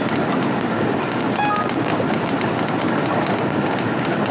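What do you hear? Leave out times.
Open game-drive vehicle driving along a rough dirt track: engine running steadily under a constant rumble of tyre and body noise, with frequent small knocks and rattles from the bumps.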